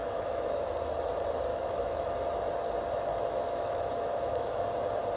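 Small cooling fan of a hobby balance charger running steadily under charge, a constant whir with a steady mid-pitched whine.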